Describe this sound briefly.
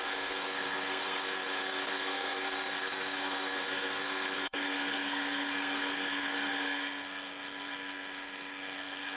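Milling machine running a cut with a small milling cutter in a metal workpiece: a steady whine from the spindle and drive with the hiss and chatter of the cutter taking chips.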